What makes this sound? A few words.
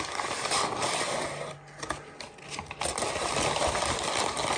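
paper wrapper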